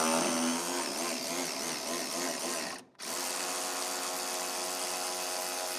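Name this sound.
power tool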